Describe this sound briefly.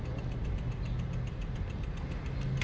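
Street traffic and road noise recorded from a moving bicycle: a steady, low vehicle-engine rumble.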